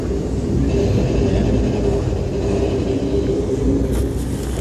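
Steady low rumble of a moving passenger train heard from inside the coach, with a faint steady drone and a few light clicks about four seconds in.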